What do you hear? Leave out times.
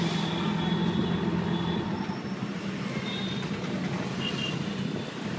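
An auto rickshaw's small engine running steadily under the open-sided passenger compartment, with the noise of surrounding street traffic and short horn toots now and then.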